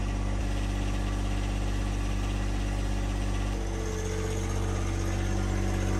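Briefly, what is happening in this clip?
John Deere sub-compact tractor's diesel engine running steadily while its front loader lifts and carries a log.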